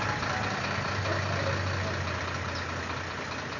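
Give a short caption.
Vehicle engine running at a steady low idle, slowly fading out.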